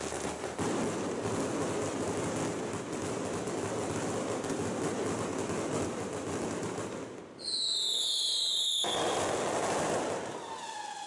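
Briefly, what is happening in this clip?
Daytime fireworks going off in a continuous crackling barrage.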